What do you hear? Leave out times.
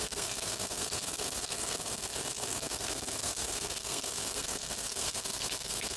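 Steady, fine crackling hiss of water, speckled with many small ticks.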